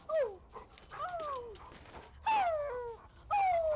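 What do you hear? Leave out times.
Dog whining at the fence.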